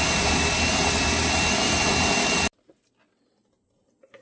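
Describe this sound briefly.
Ninja countertop blender motor running loaded with chunks of deboned chicken, grinding it into ground meat.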